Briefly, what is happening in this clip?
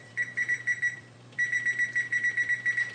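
Electric range's control-panel keypad beeping as its buttons are pressed to set the cook time.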